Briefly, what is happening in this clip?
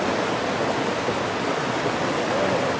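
Rocky creek rushing steadily through a small whitewater cascade.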